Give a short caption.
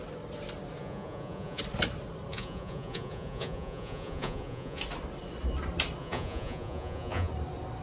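Steady hum inside a Mowrey hydraulic elevator cab, broken by about half a dozen sharp clicks and knocks.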